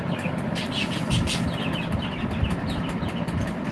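Small birds chirping in short, repeated falling notes over steady background noise.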